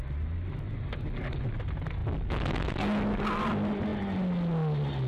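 Road vehicle noise heard from inside a car: a steady low rumble, a burst of rushing noise about two and a half seconds in, then a single tone falling steadily in pitch over the next two seconds or so.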